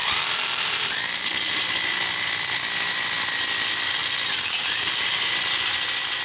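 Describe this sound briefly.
Bosch Bulldog hammer drill boring into a concrete floor with a masonry bit: a loud motor whine with hammering rattle.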